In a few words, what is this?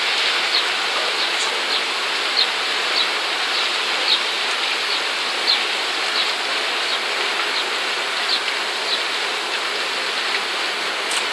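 ambient noise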